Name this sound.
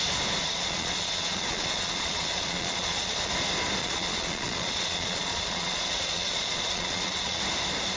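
wind noise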